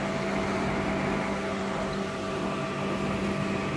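Steady machine hum, a few held tones over a soft even hiss, with no taps or knocks.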